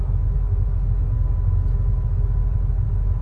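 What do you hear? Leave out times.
Excavator diesel engine running steadily, heard from inside the cab: a dense, unbroken low rumble with a faint steady high tone above it.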